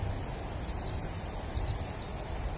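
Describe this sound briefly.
Crickets trilling in one steady, unbroken high-pitched tone, with a faint low rumble underneath.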